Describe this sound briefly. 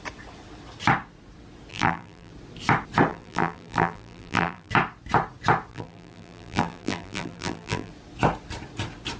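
Kitchen knife chopping tomatoes on a wooden cutting board.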